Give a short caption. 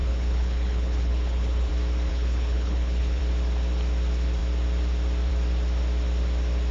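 Steady electrical mains hum picked up by the nest-box camera's audio: a constant low drone with a few fixed higher tones over an even hiss.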